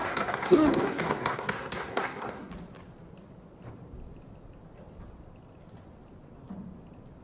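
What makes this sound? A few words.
applause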